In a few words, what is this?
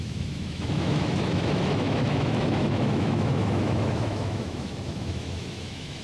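thunderstorm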